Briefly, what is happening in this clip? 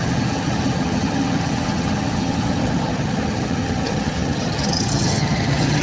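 Tractor diesel engines running hard under load as a tractor pulls a soil-laden trailer through mud.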